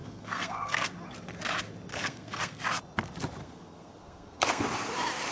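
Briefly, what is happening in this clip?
Running footsteps and knocks on a flat roof.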